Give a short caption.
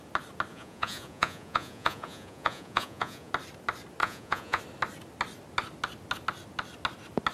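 Chalk writing on a chalkboard.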